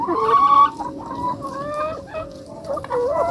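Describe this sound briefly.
A flock of brown laying hens clucking and calling over one another in a continuous, overlapping chorus.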